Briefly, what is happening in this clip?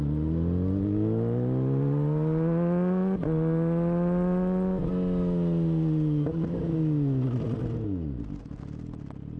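Kawasaki Ninja H2's supercharged inline-four engine, loud from on board, revving up and easing off several times as the bike is ridden.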